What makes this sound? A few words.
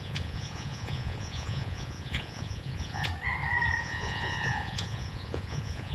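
rooster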